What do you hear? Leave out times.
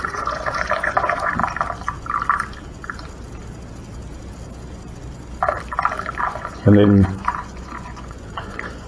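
Water pouring from a stainless steel thermal coffee carafe into a ceramic mug.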